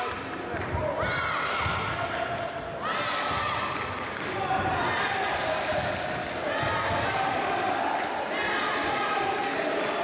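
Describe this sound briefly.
Voices shouting across a large, echoing sports hall during a children's taekwondo bout, with repeated dull thuds from kicks and footwork on the mats.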